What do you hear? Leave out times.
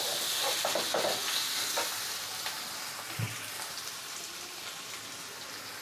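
Metal spatula scraping and stirring spiced oysters and potatoes in a kadhai over a steady frying sizzle.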